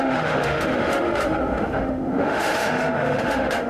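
A car's engine heard up close at its exhaust tip, running with a deep rumble and being revved, its pitch rising and falling a few times.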